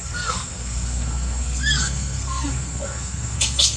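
Baby monkey giving a few short, high squeaks, then a quick run of four or five loud, sharp cries near the end as an adult monkey grabs it.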